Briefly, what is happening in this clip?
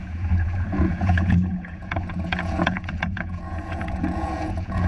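Wooden Pati Català catamaran sailing through choppy water: water rushing and slapping against the hull with many sharp knocks and splashes, over a steady rumble of wind on the microphone.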